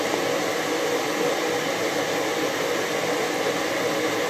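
Elderberry jam boiling hard in a steel pan, a fierce rolling boil with steady bubbling and hiss, as it is boiled toward its setting point.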